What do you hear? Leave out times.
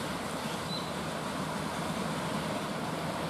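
7¼-inch gauge Queensland Rail BB18¼ live steam locomotive and its riding cars running along the track: a steady rumble.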